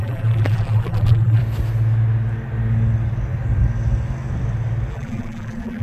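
A machine running with a steady low hum that holds one pitch, with a few faint clicks about half a second in.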